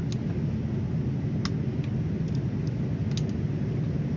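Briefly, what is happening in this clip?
Steady cabin noise of an airliner in flight: a loud, low, even rumble of engines and airflow, with occasional short clicks scattered through it.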